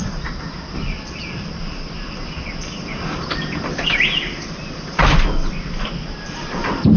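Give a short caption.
Thumps and knocks as a man climbs back up onto wooden deck framing.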